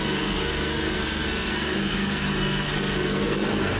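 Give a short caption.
Handheld electric drill running steadily under load as it bores a pilot hole through the ambulance box wall.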